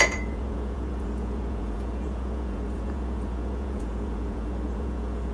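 A brief clink of kitchenware right at the start, ringing for a moment, then a steady low hum of room noise.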